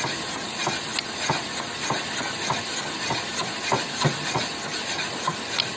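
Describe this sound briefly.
Gray abrasive sharpening stone, wet with honing solution, sliding lengthwise along two speed-skate blades clamped in a sharpening jig.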